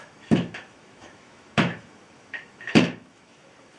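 Hollow wooden knocks as the painted halves of a wooden nesting doll are handled and clacked together: three louder knocks about a second or so apart, with a few lighter clicks between.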